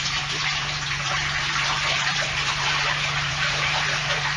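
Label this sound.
pouring water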